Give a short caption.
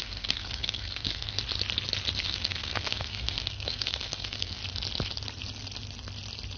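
A whole spice-coated fish frying in oil on a flat pan: a steady sizzle with fine crackling pops as it roasts.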